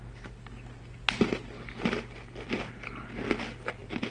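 A person biting into and chewing a Nutella Biscuits cookie: after a quiet first second, a run of soft crunches comes about twice a second.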